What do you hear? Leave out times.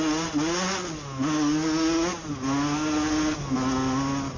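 1996 KTM 125 SX single-cylinder two-stroke engine revving up and dropping back again and again as the bike is ridden hard up a dirt track, heard from on the bike.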